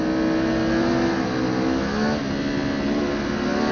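Ducati Panigale V4 R superbike's V4 engine running at high revs at racing speed, with wind rushing over the onboard camera. The pitch holds steady, dips slightly about halfway through, then holds again.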